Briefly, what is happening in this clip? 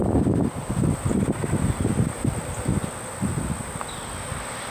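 A steady, high-pitched insect drone runs throughout.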